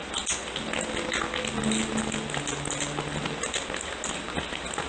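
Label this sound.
cat eating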